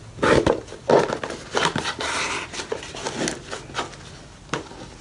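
A small cardboard gift box handled in the hands: irregular rustling and scraping of the box and lid, with several sharp clicks and one loud knock about a second in.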